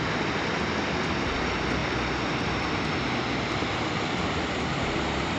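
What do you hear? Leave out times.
Water pouring over a low weir, a loud, steady rush.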